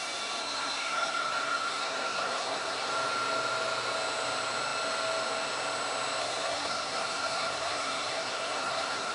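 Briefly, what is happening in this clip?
Steady whine and hum of running industrial equipment, with several steady tones.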